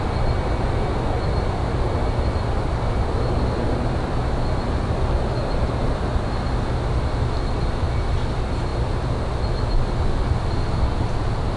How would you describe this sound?
Soundscapes > Urban
Nighttime Crickets in Florida 2
A nighttime recording of crickets from an urban backyard in north Florida in December. Traffic can be heard low in the background.
crickets, florida, night, tallahassee, winter